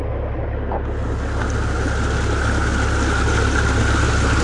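Muddy water rushing and churning through a creek channel where a beaver dam has been broken open, over a steady low rumble; the rushing sound turns brighter and hissier about a second in.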